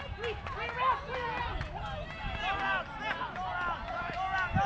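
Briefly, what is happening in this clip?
Several voices of players on the sideline overlap, calling out and talking to each other throughout.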